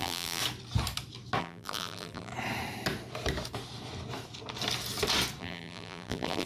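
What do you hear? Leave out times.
Scattered clicks, taps and rustles of a polystyrene foam box and its packaging being handled as a diecast model car is lifted out and set down.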